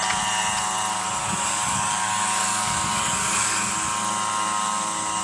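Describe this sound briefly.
Engine and rotor of a small remote-control crop-spraying helicopter, a steady drone with many even tones. It grows gradually fainter as it moves off over the rice fields.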